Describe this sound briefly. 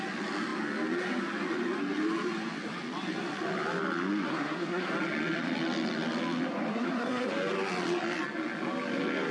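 Several 250 cc motocross bikes running and revving around a muddy grasstrack course. Their engine notes overlap and rise and fall continuously as the riders open and close the throttle.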